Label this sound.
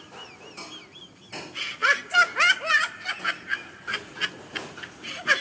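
child laughter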